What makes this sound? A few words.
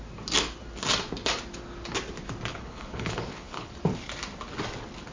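cardboard box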